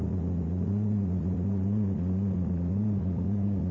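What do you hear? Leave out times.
Airliner engine drone inside the passenger cabin during the climb after takeoff: a loud, steady hum with a strong low tone.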